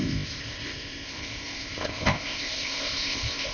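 Masala-coated fish steaks shallow-frying in oil on an iron pan, sizzling steadily, with a few light clicks or knocks near the start and about one and a half seconds in.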